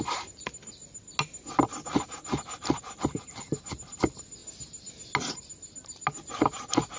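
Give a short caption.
Kitchen knife chopping a peeled tomato on a wooden cutting board.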